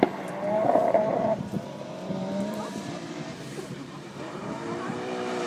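Drift car engine revving, then held at a steady high pitch for about two seconds near the end. A single sharp click comes about a third of half a second in.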